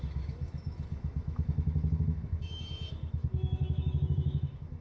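A motorcycle engine running close by with a low, rapid throb, rising in level twice. Vehicle horns honk several times over it from about two and a half seconds in.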